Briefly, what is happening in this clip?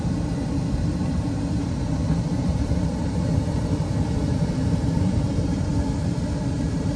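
Carrier 80% gas furnace running steadily with all five burners lit and its draft inducer fan motor running, a steady low rumble.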